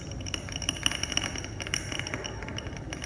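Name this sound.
clinking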